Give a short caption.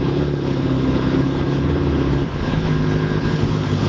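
Several high-performance car engines idling and revving as the cars drive off one after another. Their pitch rises and falls in repeated sweeps over a steady engine drone.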